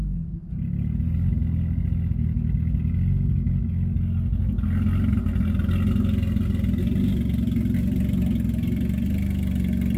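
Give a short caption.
Swapped 3.5-litre V6 of a six-speed Nissan Maxima with aftermarket headers, heard from inside the cabin pulling hard under acceleration. The engine pitch holds.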